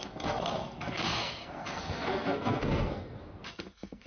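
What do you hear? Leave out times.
Handling noises around doors: a rattle of metal, clatter, knocks and sharp clicks.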